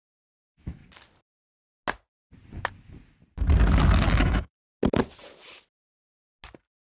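Wooden rolling pin rolled across a bamboo cutting board in one loud rumble of about a second, with sharp knocks of things set down on the wooden board before and after it, a double knock coming just after the rolling.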